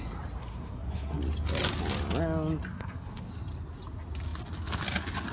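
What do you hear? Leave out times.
Strawberry leaves rustling as a hand parts the foliage.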